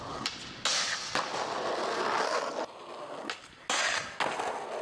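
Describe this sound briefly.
Skateboard wheels rolling on concrete, broken by a series of sharp board cracks and impacts.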